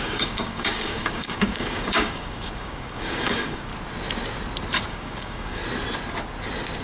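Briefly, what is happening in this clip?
A wire stripper clicking and snipping on insulated 10-gauge copper ground wire.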